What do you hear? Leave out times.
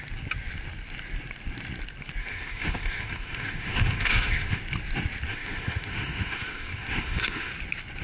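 Skis hissing steadily through deep powder snow, with wind rushing on the microphone.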